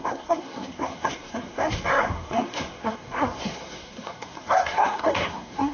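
Two-week-old Bernese Mountain Dog puppies whimpering and squeaking in short calls that rise and fall in pitch, with louder cries about two seconds in and again around five seconds in.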